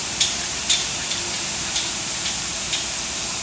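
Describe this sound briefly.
Canada geese dabbling and stirring the bottom in shallow water: a steady wash of water noise.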